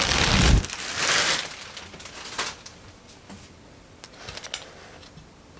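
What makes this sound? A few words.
plastic wrap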